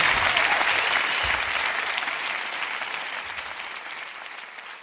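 Audience applauding, fading away steadily, with a short rising-and-falling whistle right at the start.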